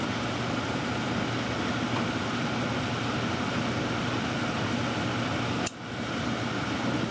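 Trane XE80 gas furnace running through its ignition sequence: a steady motor hum and rush of air while the hot surface igniter heats, just before the gas burners light. The sound dips sharply for a moment about five and a half seconds in, then comes back.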